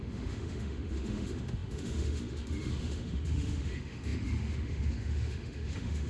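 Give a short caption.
Coal cars of a long Union Pacific coal train rolling past, their steel wheels on the rails making a steady low rumble.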